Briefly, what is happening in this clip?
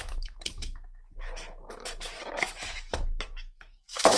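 Plastic shrink wrap crinkling and tearing as a sealed trading-card box is unwrapped and opened, with cardboard handling noises.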